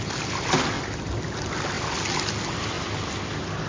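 Outdoor waterside ambience: harbour water lapping, with wind rushing on the microphone, and one brief louder splash-like noise about three-quarters of a second in.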